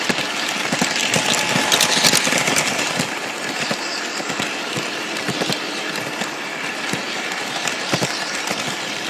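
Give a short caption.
Lionel toy train running on its track, heard from a car riding along with it: steady rattling and clicking of wheels over the rails under a faint hum.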